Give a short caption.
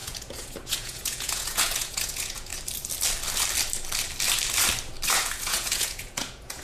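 Foil trading-card pack wrappers crinkling and tearing as a pack is opened by hand.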